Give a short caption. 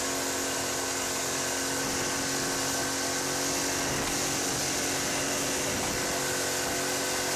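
Outboard motor on an inflatable boat running steadily at speed, over the rush of its churning wake.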